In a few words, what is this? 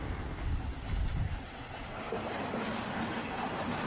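railbus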